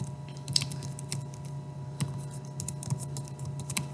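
Typing on a computer keyboard: a run of quick, irregular key clicks as a password is entered, over a steady low hum.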